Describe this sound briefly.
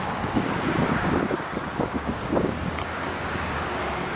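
Steady rush of river water spilling over a low dam, mixed with wind buffeting the microphone in irregular gusts and road traffic on the bridge.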